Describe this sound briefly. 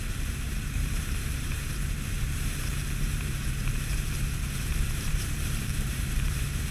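Honda ST1300 Pan European motorcycle at steady motorway speed: the V4 engine's low hum under heavy wind rush on the microphone.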